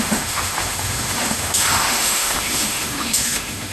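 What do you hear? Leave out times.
Chicken and capsicum curry bubbling as it simmers in a metal kadai.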